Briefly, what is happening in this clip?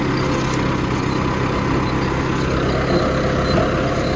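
Swaraj tractor's diesel engine running steadily while it pulls a seed drill sowing wheat.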